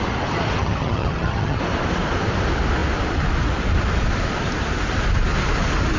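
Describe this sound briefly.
Wind buffeting the microphone in gusts, a fluttering rumble over a steady hiss of outdoor noise.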